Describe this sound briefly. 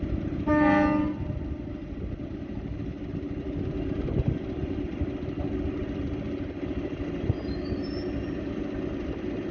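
Fablok-built diesel locomotive pulling a passenger train slowly along the platform, its engine running steadily.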